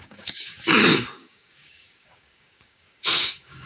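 A person's short cough or throat-clear about a second in, then a brief rustle of paper a little after three seconds as the sheet under the camera is changed.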